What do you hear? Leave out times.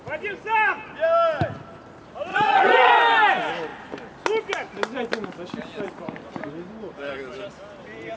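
Footballers' shouts across an open pitch, with several sharp ball kicks.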